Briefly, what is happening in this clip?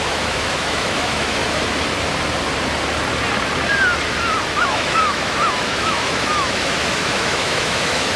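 Pitts aerobatic biplane's piston engine and propeller droning through the aerobatic routine, over a steady rush of surf and wind.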